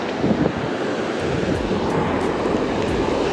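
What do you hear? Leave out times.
Ocean surf breaking and washing on a beach as a steady rushing noise, with wind buffeting the microphone.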